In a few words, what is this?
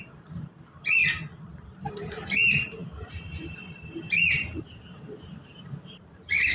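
cockatiel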